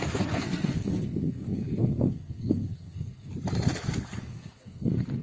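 Water splashing and sloshing in uneven bursts as fish thrash at the surface inside a drag net being hauled to the bank of a muddy pond.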